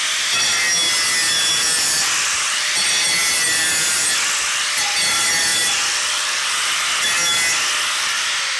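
Corded angle grinder with a cut-off wheel slicing through an aluminium loading ramp, a loud continuous high-pitched cutting whine. The grinder starts to spin down right at the end.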